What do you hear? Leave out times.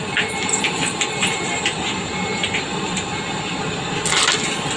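Street ambience at a food stall: a steady background din with occasional sharp clinks.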